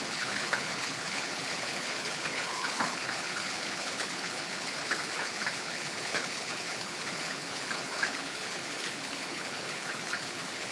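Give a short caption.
Hail pelting down: a steady heavy hiss of falling hail and rain on the pavement, with scattered sharp clicks of individual hailstones striking hard surfaces.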